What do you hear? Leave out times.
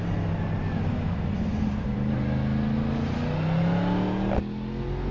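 Motorcycle engine under way with wind rushing over the bike, the revs climbing and easing through the bends.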